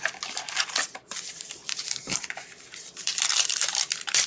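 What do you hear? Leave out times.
Trading-card pack wrappers being torn open and crinkled by hand, in three bouts of loud rustling with short quieter pauses and a few sharp clicks between.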